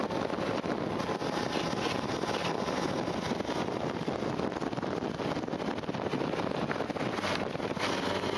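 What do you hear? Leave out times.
Wind rushing over the microphone of a moving motorcycle, with the motorcycle's engine heard faintly underneath, its note rising in pitch now and then as it accelerates.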